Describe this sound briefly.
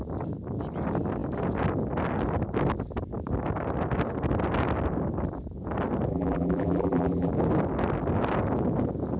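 Strong wind buffeting the microphone, loud and gusty.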